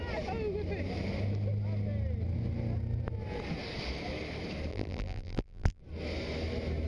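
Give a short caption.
Speedboat engine droning steadily while the boat runs through rapids, with rushing water and wind on the microphone.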